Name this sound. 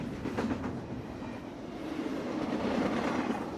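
freight train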